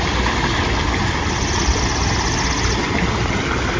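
Tiered garden fountain splashing into its pond, under a steady low rumble.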